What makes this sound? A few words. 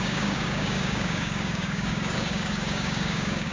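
car engine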